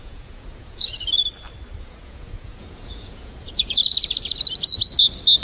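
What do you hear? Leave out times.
Small birds chirping and twittering in the background.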